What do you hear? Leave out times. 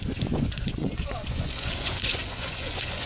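Nissan Xterra's engine running steadily as the SUV drives slowly up a muddy dirt road.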